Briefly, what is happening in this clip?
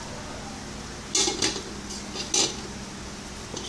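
Glass jars clinking and knocking against one another and the aluminium pressure cooker as they are set inside it, about six sharp clinks in all.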